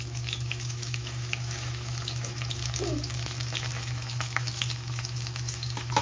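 Vegetable lumpia (spring rolls) frying in shallow oil in an aluminium wok: the oil sizzles steadily with many small crackling pops, over a steady low hum.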